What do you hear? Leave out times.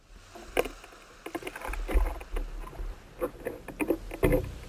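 Water sloshing and splashing around an underwater camera in shallow sea.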